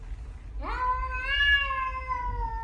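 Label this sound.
cat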